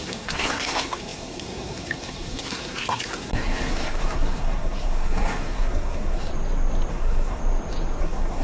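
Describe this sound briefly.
Shallow river water splashing and trickling around wading grizzly bears.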